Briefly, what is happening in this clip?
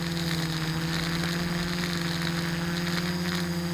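Quadcopter's brushless electric motors and propellers humming steadily, heard from the camera on board, the pitch wavering slightly as the throttle shifts.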